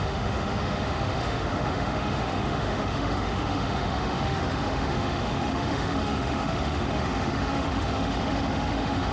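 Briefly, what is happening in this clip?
A heavy engine running steadily at idle, its pitch shifting a little now and then.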